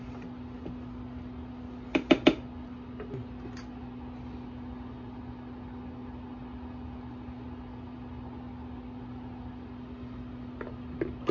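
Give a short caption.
A rubber spatula knocking and scraping against a plastic food processor bowl as thick peanut sauce is scraped out into a dish.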